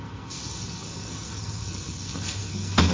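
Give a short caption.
City bus (LiAZ 5292) idling at a stop with a steady low engine hum.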